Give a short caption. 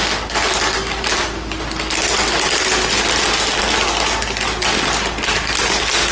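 Cornflour being poured and shaken out of a cardboard carton into a measuring cup: soft rustling with a run of light, irregular ticks and taps.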